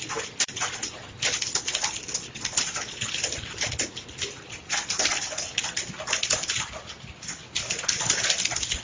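Fast typing on several computer keyboards at once: a dense, continuous clatter of key clicks.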